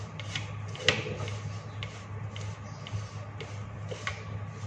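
A utensil stirring dry flour mix in a glass bowl, giving light, irregular clicks and taps against the glass over a low steady hum.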